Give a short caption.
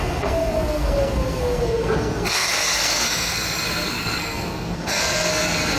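Electric commuter train on the Sagami Railway main line running through the station with a steady rumble and wheel clatter.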